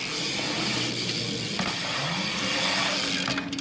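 BMX bike tyres rolling on skatepark concrete, a steady rumble with a faint rising hum, and a single sharp knock a little under two seconds in.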